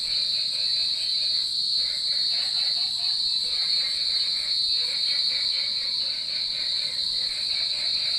埔里鎮桃米里, Nantou County - Early morning
Frogs chirping, Bird calls, Cicadas cry, Chicken sounds